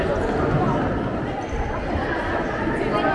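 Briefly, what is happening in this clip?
Indoor handball game in a sports hall: the ball bouncing on the wooden floor among players' shoes, with players and spectators calling out.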